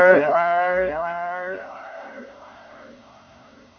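A man's last spoken word repeated by an echo effect, about three times a second, each repeat fainter, fading out by about three seconds in.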